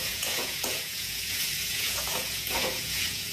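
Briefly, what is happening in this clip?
Washed little millet poha sizzling in hot oil with vegetables in a metal kadai, while a perforated spatula stirs it in, scraping and knocking against the pan about half a dozen times.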